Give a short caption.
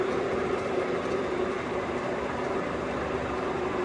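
Herbert 9C-30 combination turret lathe running: a steady mechanical whir with a constant hum, holding an even level throughout.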